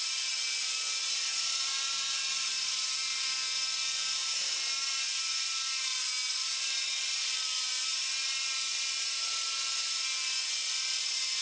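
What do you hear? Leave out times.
Walkera 4#1 micro electric RC helicopter hovering, its small electric motors and rotors making a steady high whine that dips slightly in pitch a few times. The owner notes that the motor sound changed after a crash.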